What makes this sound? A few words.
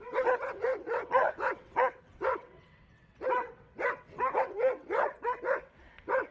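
dog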